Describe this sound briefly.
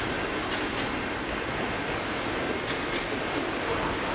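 CN intermodal freight train's double-stack container cars rolling past: a steady rumble of steel wheels on the rails, with a few sharp clicks from wheels passing over rail joints.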